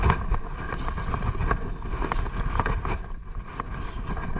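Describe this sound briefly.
Wind buffeting the microphone in uneven gusts, with scattered sharp clicks and knocks from handling the rod and baitcasting reel.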